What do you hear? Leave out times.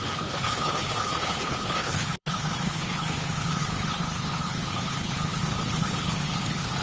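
Band saw running steadily while cutting wood, a constant machine noise with a high steady whine from the blade.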